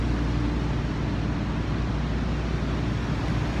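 Steady low hum and rushing background noise with a faint steady tone, the ambient drone of an underground parking garage.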